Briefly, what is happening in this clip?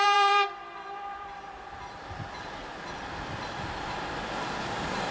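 Horn of a Siemens E189 (ES64F4 Eurosprinter) electric locomotive: one long blast, the Polish Rp1 "attention" signal.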